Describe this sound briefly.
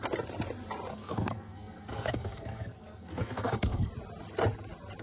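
Handling noises: irregular knocks, taps and scrapes as a cardboard parts box is handled and moved about on a car's footwell carpet, over a steady low hum.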